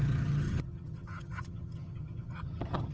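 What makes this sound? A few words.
truck engine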